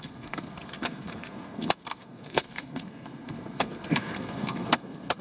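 A run of irregular sharp knocks and slaps, a few a second, over a faint background hiss.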